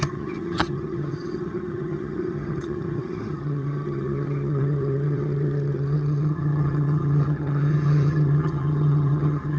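Small fishing boat's engine running steadily, growing louder about six seconds in. A couple of sharp knocks in the first second.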